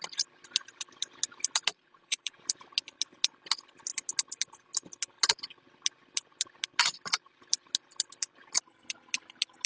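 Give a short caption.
Silicone pop it fidget toys being popped as fast as possible.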